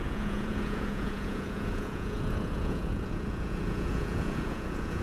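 Motorcycle cruising at steady speed: the engine runs evenly under a continuous rush of wind and road noise.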